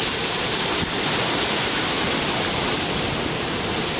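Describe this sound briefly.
Pacific Ocean surf breaking over rocks and washing across a rocky shoreline: a continuous rush of white water with no pause.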